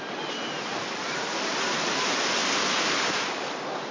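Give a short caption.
Ocean surf washing in around the legs of people standing in the shallows.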